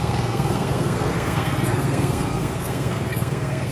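Street noise: a motor scooter engine running amid the low din of traffic, with people's voices mixed in.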